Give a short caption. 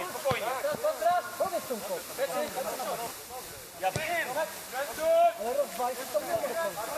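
Men's voices from players and spectators calling and talking across an outdoor football pitch, indistinct.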